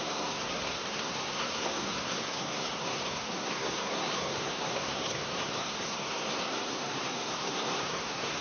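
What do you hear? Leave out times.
Steady rain falling, an even hiss with faint ticks of single drops.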